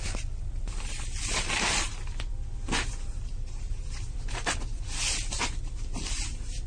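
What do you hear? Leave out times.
Brown paper wrapping of a railway bedding packet being crinkled and torn open by hand.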